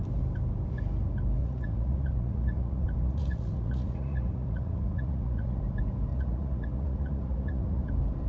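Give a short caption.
Car cabin in stop-and-go traffic: a low, steady engine and road rumble.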